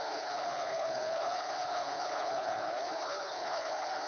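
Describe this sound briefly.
Two-stroke chainsaw running at high throttle, cutting down through a bundle of thin firewood logs.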